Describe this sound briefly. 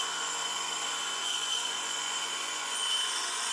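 Bandsaw running while a plywood workpiece is fed through the blade, a steady machine sound with a high whine.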